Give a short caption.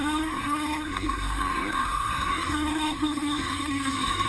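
BMW Compact M3ti rally car's engine heard from inside the cabin at stage pace, its revs rising and falling steadily with brief dips where the driver lifts.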